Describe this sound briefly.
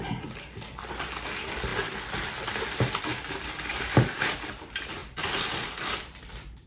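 Plastic packaging bags crinkling and rustling as vacuum parts wrapped in them are handled and unwrapped, with a few light knocks.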